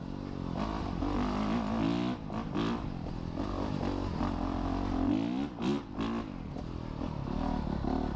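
Honda CRF450RX's single-cylinder four-stroke engine being ridden hard, its pitch rising and falling every second or so as the throttle is opened and shut, with a few short knocks from the bike over the rough trail.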